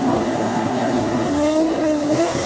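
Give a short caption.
Drag-racing S-10 pickup engines in a string of edited clips. First one accelerates hard.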